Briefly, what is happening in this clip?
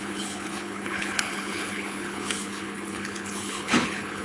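A knife scoring the fat cap of a sous-vide-cooked porterhouse steak on a wooden cutting board: quiet slicing with a few soft knocks, over a steady low hum.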